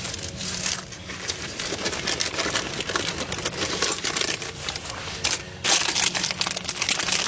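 Plastic packaging crinkling and rustling as hands rummage in a nylon backpack pocket, with a louder burst of crinkling near the end as a zip-top plastic bag is pulled out.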